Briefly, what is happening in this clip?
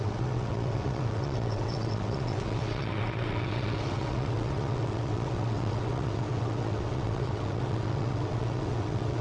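Steady road noise inside a moving car at highway speed: a constant low hum with a wash of tyre noise.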